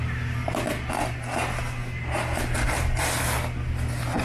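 A utility knife scraping and cutting at the plastic film wrapped around a polystyrene foam shipping box, with several sharp clicks and taps from handling and a rasp of film about three seconds in. A steady low hum runs underneath.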